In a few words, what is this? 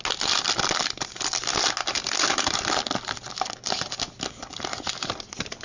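foil wrapper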